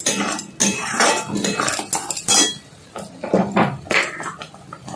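A spoon scraping and knocking against a kadai while stirring thick saag paste, in irregular strokes about a second apart.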